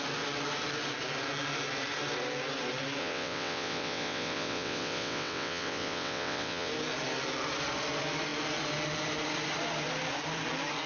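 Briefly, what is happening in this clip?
A pack of 270-class micro sprint cars racing, many small engines running at high revs together, their pitch rising and falling as they go through the turns.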